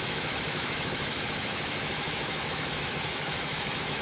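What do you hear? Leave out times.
A 42-inch bandsaw mill running steadily, its blade ripping lengthwise through a teak beam. The sound is a continuous saw noise over the machine's hum.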